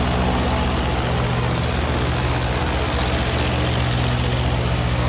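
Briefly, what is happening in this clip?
Airboat's engine and caged air propeller running loud and steady at speed across the water.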